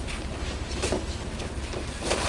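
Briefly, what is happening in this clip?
Footsteps shuffling and scattered light knocks as people move across a hard floor and a folding chair is handled.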